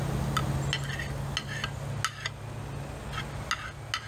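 Metal fork and spoon clinking and scraping on a ceramic plate, about a dozen sharp, ringing clinks at irregular intervals.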